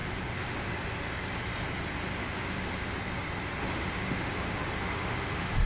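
Steady room noise and microphone hiss with a faint low hum, even throughout with no distinct events; the e-cigarette puff and exhale make no sound that stands out above it.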